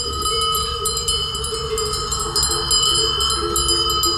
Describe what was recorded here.
a flock of cows and goats all with bells, rounded up by farmers (Sony PCM D50, DPA4060)